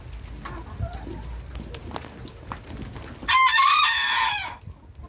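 Booted bantam rooster crowing once, a single crow of just over a second starting about three and a half seconds in, with soft hen clucks before it.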